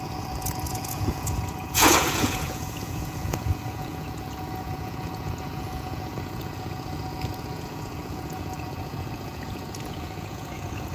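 A thrown cast net hitting the water with a brief splash about one and a half seconds in, then steady outdoor background with a faint steady hum.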